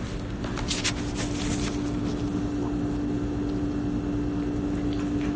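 Cat chewing and smacking its lips over its food: a few short wet clicks about one to two seconds in, then fainter ones, over a steady low hum.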